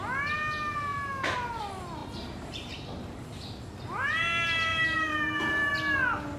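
Two cats yowling at each other in a standoff before a fight: two long, drawn-out yowls, each rising at the start and sliding down at the end, the second higher and louder. Under the second, a lower steady moan from the other voice.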